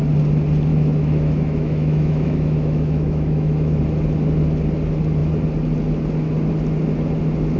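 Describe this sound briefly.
Steady drone of a car driving on a wet, slushy snow-covered road, heard from inside the cabin.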